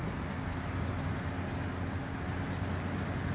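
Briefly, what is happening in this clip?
Car driving, heard from inside the cabin: a steady low engine hum under road and wind noise.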